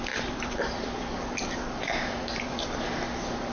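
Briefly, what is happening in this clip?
Toddlers chewing juicy cara cara orange segments: a scatter of small, wet mouth smacks and clicks.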